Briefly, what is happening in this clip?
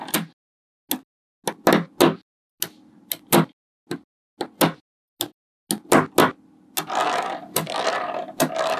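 Small neodymium magnet balls clicking sharply as strips of them snap onto a wall of balls, a dozen or more separate clicks.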